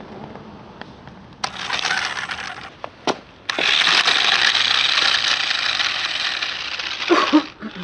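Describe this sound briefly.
Cheap battery-powered toy RC off-road truck running on concrete.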